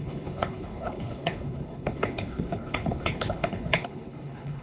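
A wooden straw stirring a cold drink in a clear tumbler, tapping and clicking lightly and irregularly against the cup for about four seconds, then stopping.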